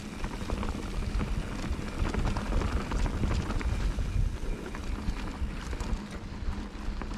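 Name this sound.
wind noise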